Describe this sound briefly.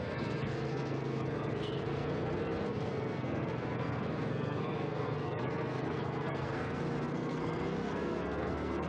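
Yamaha underbone motorcycle's small single-cylinder engine running as the bike rides along, its pitch climbing slowly in stretches as it picks up speed, over a steady rush of wind and road noise.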